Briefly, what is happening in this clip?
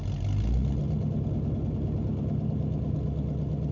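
Engine idling steadily.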